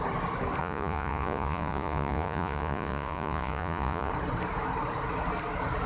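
Bus diesel engine idling steadily, with a faint high tick about once a second.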